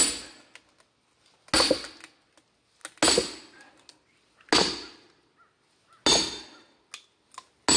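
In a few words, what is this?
splitting wedge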